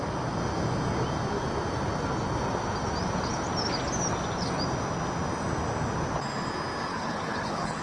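Excavator diesel engines running steadily at a distance, a low, even hum, with a few short bird chirps about three and a half seconds in.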